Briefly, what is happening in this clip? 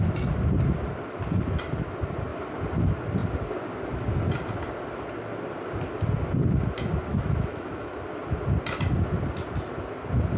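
Metal clinks and sharp clicks of a wrench working the nuts on a Yamaha YBR rear wheel hub, with dull knocks from handling the wheel, over a steady background hum.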